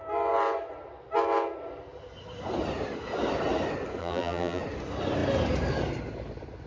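Commuter train horn sounding three blasts, the last one short. The passenger train then passes close by, its wheels clattering over the rail joints and rumbling before fading away.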